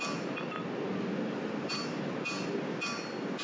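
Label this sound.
hammer on anvil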